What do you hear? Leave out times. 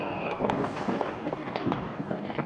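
Many fireworks going off at once with no pause: a dense barrage of bangs and crackling, with a few short whistles over it.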